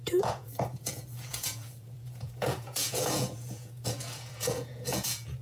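A paper ball knocking around inside a paper cup: a string of sharp, irregular taps and rattles, some in quick clusters, over a steady low hum.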